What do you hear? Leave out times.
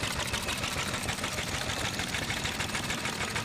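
Yoshida Type C 2.5 hp single-cylinder, hopper-cooled agricultural oil engine from about 1937, running steadily with an even, rapid rhythm of exhaust beats and mechanical clatter.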